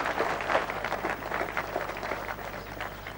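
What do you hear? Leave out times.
Audience applauding.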